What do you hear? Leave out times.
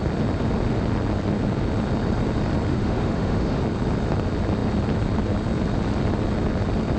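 DJI Phantom quadcopter's electric motors and propellers buzzing steadily while it hovers, picked up by the GoPro Hero 4 mounted on the drone, with a constant low hum and a thin high whine.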